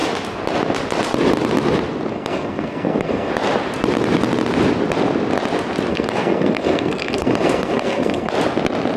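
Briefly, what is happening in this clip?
Strings of firecrackers going off in a dense, continuous crackle of rapid bangs.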